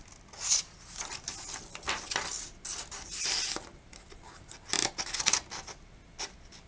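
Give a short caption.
Scissors cutting through a sheet of paper: a run of irregular snips, with paper rustling between the cuts.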